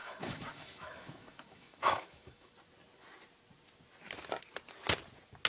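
Two dogs play-fighting on a bed: scuffling and rustling against the bedding, with scattered dog noises. The loudest is a short, sharp one about one and a half seconds in, and a few knocks come near the end.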